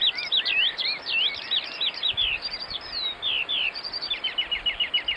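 Eurasian skylark singing: a fast, unbroken stream of high chirps, trills and quick pitch glides, with a run of rapid repeated notes about four and a half seconds in.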